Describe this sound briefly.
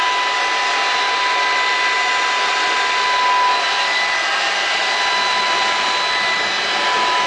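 Homemade gasoline-fed ramjet running on air forced in by a leaf blower: a loud, steady rushing roar with a steady high whine and its overtones over it.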